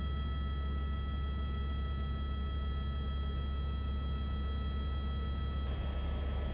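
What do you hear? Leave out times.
Helicopter engine and main rotor running steadily in flight, heard from inside the cabin.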